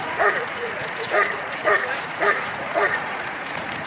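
A German shepherd dog barking steadily at a helper in a bite suit, about two barks a second, in an even rhythm. This is the hold-and-bark of IGP protection work: the dog guards the helper with constant barking instead of biting.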